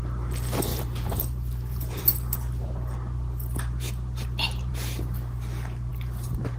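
Puppy moving about on its fleece bed, making faint scattered clicks and rustles, with one sharper click about two seconds in.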